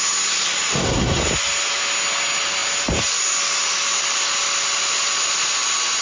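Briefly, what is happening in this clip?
Black & Decker KG8215 820 W angle grinder running with no disc fitted.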